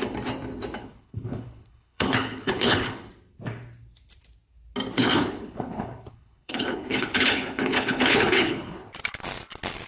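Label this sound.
drill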